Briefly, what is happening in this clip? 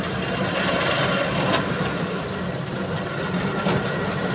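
Heavy diesel engine of a tow-crane truck running steadily, driving the winch that is lifting an overturned tanker truck. A few sharp knocks come through now and then.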